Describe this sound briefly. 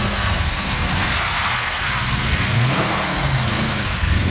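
Car engine revving up and down hard as the car is spun in circles on wet tarmac.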